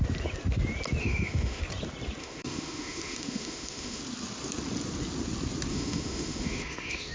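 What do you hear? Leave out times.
A few sharp clinks and soft knocks of glass compote jars being handled.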